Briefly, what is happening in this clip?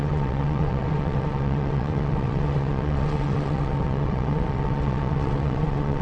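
Diesel city bus running along its route, its engine and drivetrain holding a steady drone, with a faint whine that drifts slightly up and down in pitch.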